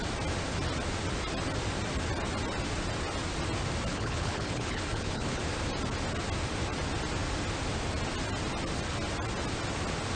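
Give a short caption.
IHI XF9-1 afterburning turbofan running at maximum thrust in full afterburner on a test stand, a steady, unbroken rush of jet noise with its weight in the low end.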